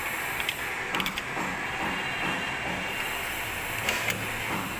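Europa Parma rim lock being worked by its inside knob to test the newly fitted lock: a series of sharp mechanical clicks and clunks from the lock mechanism, clustered about a second in and again near four seconds.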